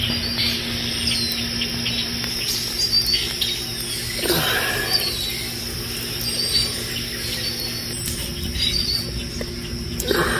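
Outdoor garden ambience: small birds chirping now and then over a steady low hum and rumble, with two brief louder sounds, about four and a half seconds in and near the end.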